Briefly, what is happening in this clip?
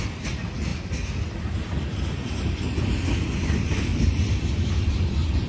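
Freight train's tank cars and covered hopper cars rolling past.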